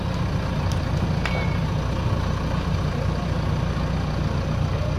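JCB backhoe loader's diesel engine running steadily as the machine drives slowly, with one short sharp clank near the end.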